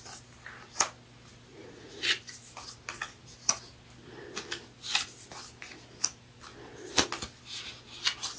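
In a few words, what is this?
photo cards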